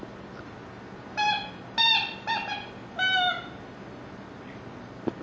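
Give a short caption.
Angry Birds Pig General rubber squeaky chew toy squeaked by a puppy's bites: two short squeaks.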